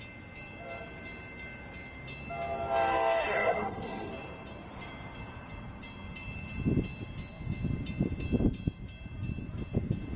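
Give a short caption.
K5LA air horn on NJ Transit ALP-45DP locomotive 4530 sounding for a grade crossing.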